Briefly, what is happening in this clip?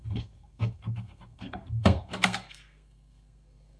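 Handling knocks from the opened metal chassis of an SM Pro Audio M-Patch 4M monitor controller being turned and set down on a desk.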